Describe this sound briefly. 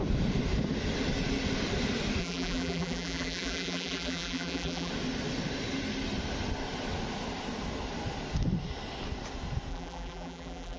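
PKP Intercity passenger coaches rolling past on the rails.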